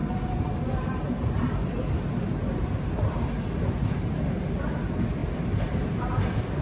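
Passenger train rolling along a station platform: a steady rumble of wheels on the track.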